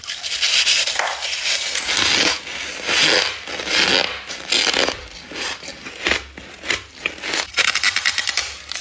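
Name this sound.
frost eating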